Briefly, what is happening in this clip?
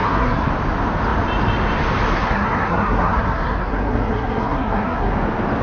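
Street traffic on a wide city avenue: cars driving past one after another.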